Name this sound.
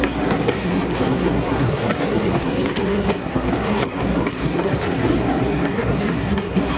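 passenger train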